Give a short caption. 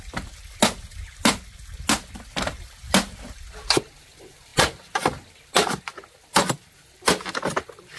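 Machete chopping green bamboo poles.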